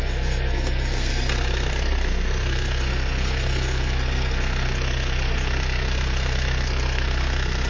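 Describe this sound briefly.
Toyota Corolla E15's 2.0 D-4D four-cylinder turbodiesel cold-starting at −6 °C.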